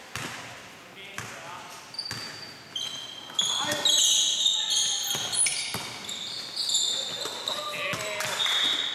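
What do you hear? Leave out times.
Basketball bouncing on a hardwood gym floor during a scrimmage, with repeated short high squeaks from sneakers and players' voices calling out across the court.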